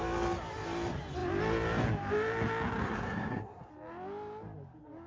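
Race car engine revving hard, its pitch rising and falling, cutting off abruptly about three and a half seconds in.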